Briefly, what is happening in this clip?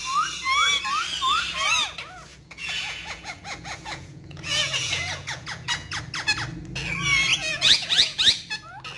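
Indian ringneck parakeets calling and chattering: quick runs of short, shrill chirps and squawks that sweep up and down in pitch.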